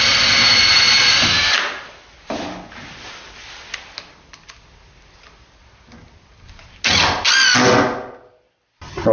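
Cordless drill driving screws through a steel hinge into a pine frame. It runs steadily for about two seconds with a thin high whine, then runs twice more briefly near the end, its pitch rising as it spins up.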